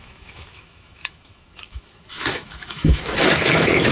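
Hands rummaging in unpacking material: a light click, then from about three seconds in a second or so of loud rustling and crunching that starts with a thump.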